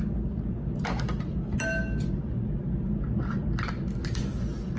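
Eating sounds from a seafood boil: gloved hands picking at shellfish and shell, with scattered soft clicks and crackles. About two seconds in, one sharp clink with a brief ring stands out as the loudest sound.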